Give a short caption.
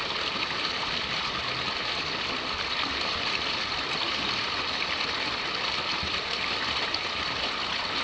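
Steady rushing background noise, even throughout, with no distinct events.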